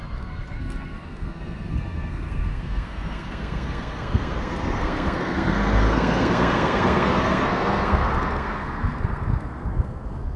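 Rushing noise of an aircraft flying past, swelling about six seconds in and fading near the end, over a steady low rumble.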